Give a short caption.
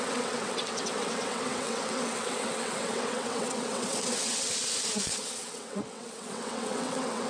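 A honeybee swarm buzzing around and over an open wooden hive box: a dense, steady drone.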